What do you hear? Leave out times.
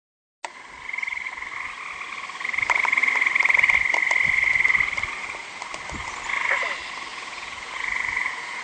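A chorus of frogs calling.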